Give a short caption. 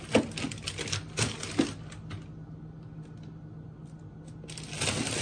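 Grocery items and their packaging being handled and put away: quick clicks, knocks and rustling in clusters.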